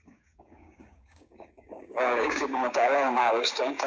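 Speech only: near silence for about two seconds, then a voice speaking loudly, with a narrower, radio-like sound.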